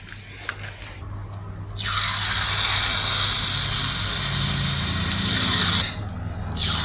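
Rice-flour murukku dough sizzling steadily as it is pressed into hot oil in a wok. The sizzle starts about two seconds in, drops away briefly near the end, then returns.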